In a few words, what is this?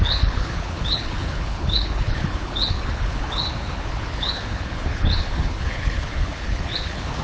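bird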